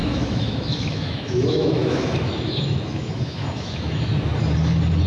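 Small birds chirping, short calls repeating every second or so, over a low background hum that swells and fades.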